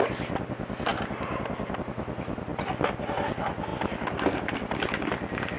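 A handful of faint, scattered clicks and light rustling as a computer motherboard, with a CPU cooler backplate fitted, is handled and turned over on its plastic anti-static bag.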